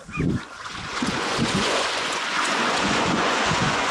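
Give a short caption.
Gusty wind and small waves washing onto a sandy beach, with a few short honking calls.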